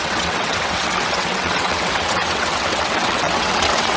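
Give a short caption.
Small creek waterfall pouring over a rock ledge: a steady rush of splashing water.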